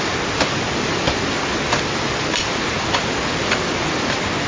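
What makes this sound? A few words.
rain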